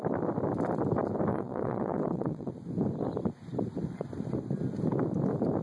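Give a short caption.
Wind buffeting the microphone in uneven gusts.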